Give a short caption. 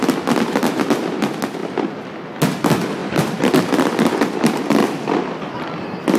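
Fireworks finale barrage: many aerial shells bursting in rapid succession, a dense crackle of bangs that comes in heavy waves with brief lulls between.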